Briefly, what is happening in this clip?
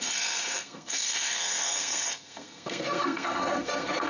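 Rusty steel pipe-vise parts being worked by hand while the vise is dismantled: metal rubbing and rasping on metal. A few short strokes come early.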